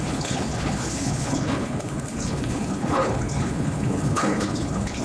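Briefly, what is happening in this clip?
Hot oil in an iron kadhai sizzling steadily as it heats for deep-frying.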